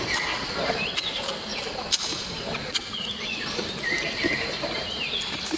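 Birds chirping: short rising-and-falling calls repeating about once a second, over faint chewing and mouth sounds of someone eating close by.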